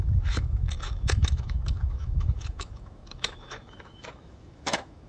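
Low wind rumble on the microphone with scattered small clicks and ticks, about nine in all; the rumble fades out about halfway through, and the sharpest click comes near the end.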